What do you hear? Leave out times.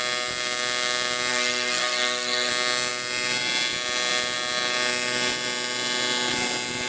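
AC TIG welding arc on thick aluminum, a steady electric buzz made of many even tones.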